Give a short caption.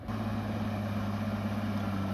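Komatsu crawler bulldozer's diesel engine running under load as its blade pushes rocks and mud.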